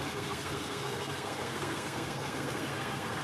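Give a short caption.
A motor or engine running steadily with a constant low hum that does not change.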